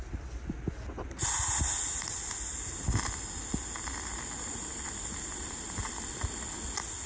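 TIG welding arc striking about a second in, then hissing steadily, with a few sharp ticks. Low knocks of metal parts being handled come before the arc starts.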